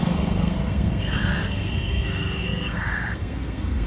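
A crow cawing twice, about a second in and again about two and a half seconds in, over a low steady rumble.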